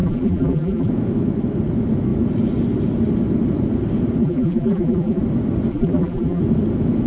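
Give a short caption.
Steady cabin drone of an Airbus A330-200 in flight, heard from a window seat beside the wing: engine and airflow noise with a steady low hum.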